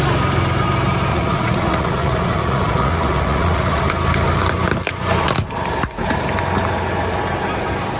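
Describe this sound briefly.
Plastic cracking and snapping as a car tire rolls over a plastic plate of sunflower seeds, over the steady low hum of the car's engine. Later, more sharp snaps of plastic breaking as a plastic toy is crushed against the tire.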